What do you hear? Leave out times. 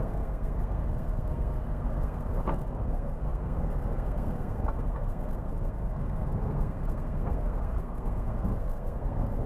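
Mercedes-Benz Atego truck's diesel engine and road noise heard inside the cab while cruising at a steady speed, a constant low rumble.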